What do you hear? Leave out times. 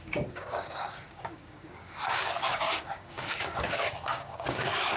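Pages of a paperback coloring book being turned and handled: paper rustling in several short bursts.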